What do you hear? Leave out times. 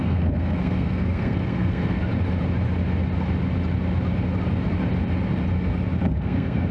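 Steady noise of a car driving at speed on a motorway: engine and tyre drone with a constant low hum, unchanging throughout.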